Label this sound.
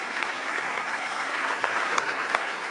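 applause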